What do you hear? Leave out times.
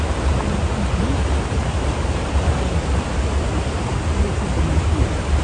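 Steady rushing of fast-flowing water, an even hiss with a low rumble underneath.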